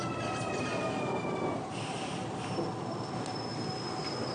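Kintetsu 9020 series train's Mitsubishi IGBT-VVVF inverter whine falling slowly in pitch as the train brakes for the station, fading out about two seconds in. Wheel and track noise continues beneath it; a thin high squeal sets in near the middle, with a sharp click a little later.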